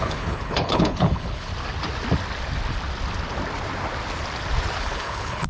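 Small waves washing onto a sandy beach, with wind on the microphone and a few soft knocks. Near the end the camera is grabbed and handled, giving a short burst of sharp clattering.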